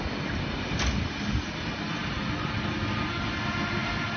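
Sydney Trains S set double-deck electric suburban train running past on the track, with a steady rumble and a steady hum.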